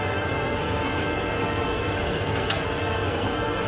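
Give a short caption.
Metal lathe running steadily at very low spindle speed, about 7 revolutions a minute, its motor and gear train giving a constant hum with several held tones.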